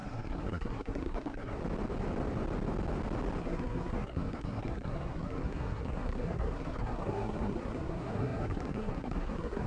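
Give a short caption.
Wind buffeting the microphone over the steady running of a Hero Honda Karizma motorcycle's single-cylinder engine, cruising at an even speed on the highway.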